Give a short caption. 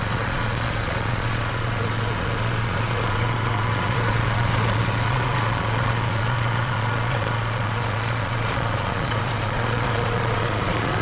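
Ventrac SSV sidewalk snow vehicle's engine running steadily as it pushes snow with its front plow blade.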